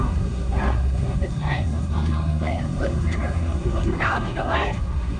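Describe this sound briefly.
Voices talking over the steady low rumble of an idling MARTA city bus at the curb.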